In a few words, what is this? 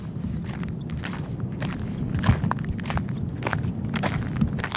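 footsteps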